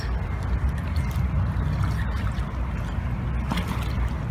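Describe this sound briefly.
A steady low rumble of wind on the microphone.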